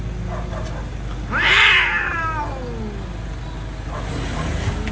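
Street cats caterwauling in a fighting standoff: a loud yowl about one and a half seconds in that slides down in pitch, then lower, quieter yowls near the end.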